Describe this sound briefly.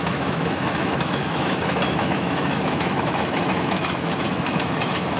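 Air horn of an EMD SD40-2 diesel locomotive sounding the grade-crossing signal.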